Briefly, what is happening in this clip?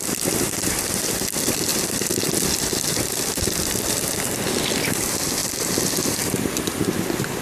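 Wood fire crackling under the cooking pans, with irregular small snaps and ticks over a steady hiss.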